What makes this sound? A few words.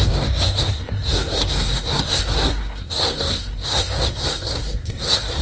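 toothbrush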